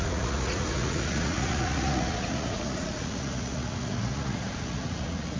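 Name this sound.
vehicle engine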